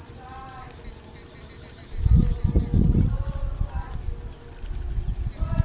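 Crickets chirring steadily, with irregular low thuds and rumbles from about two seconds in as the steering box is handled and its input shaft turned by hand to check the preload adjustment.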